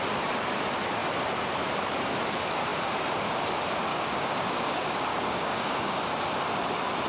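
Loud, steady rush of whitewater rapids, churning river water with no breaks.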